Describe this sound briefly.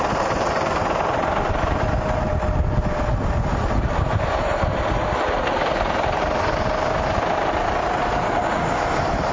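Go-kart engine running at speed as the kart laps the track, its whine wavering up and down with speed over a loud, steady rumble.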